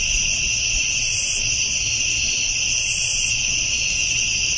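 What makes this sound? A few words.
cricket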